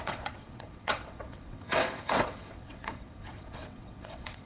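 Scissors snipping through a rigid clear plastic clamshell pack: scattered small clicks and crackles, with two loud sharp snaps of the plastic about two seconds in.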